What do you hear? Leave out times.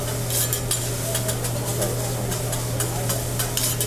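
Hibachi chef's metal spatula and fork scraping and clacking on a steel teppanyaki griddle as fried rice is tossed and chopped, in a rapid irregular clatter over the steady sizzle of the rice frying. A steady low hum runs underneath.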